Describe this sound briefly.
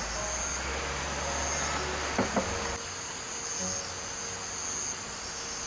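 Steady high-pitched insect chorus from the surrounding woods, swelling and fading in a regular pulse.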